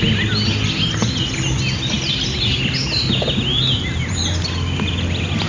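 Small birds chirping and twittering in an outdoor dusk chorus, many short overlapping calls, over a steady low hum.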